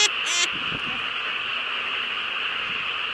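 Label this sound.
laughter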